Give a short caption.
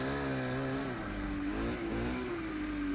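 Yamaha Phazer two-stroke twin snowmobile engine in a go-kart, heard from the driver's seat.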